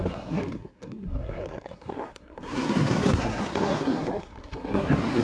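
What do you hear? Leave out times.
Two loaded plastic ice-fishing sleds dragged over packed snow, a rough scraping hiss with crunching footsteps.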